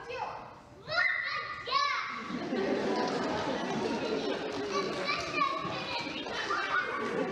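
Children's voices on stage: a few high, rising calls, then from about two and a half seconds in many children talking and calling out all at once, echoing in a large hall.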